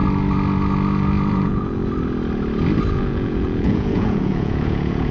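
Motorcycle engine running while being ridden, with a steady note for the first two seconds. Then the sound turns rougher as the engine pitch rises and falls.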